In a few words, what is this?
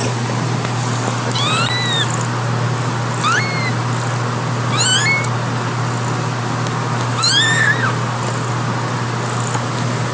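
kitten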